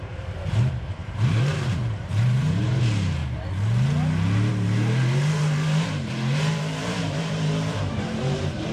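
Chevy S-10 Blazer engine revving hard while pushing through mud: the revs climb and drop several times in quick succession, then hold high and fairly steady for the last few seconds.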